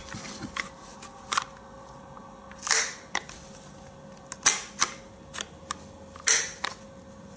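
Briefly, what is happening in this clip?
Sauer 404 rifle parts being handled during disassembly: irregular sharp clicks and clacks of metal and hard polymer parts knocking together.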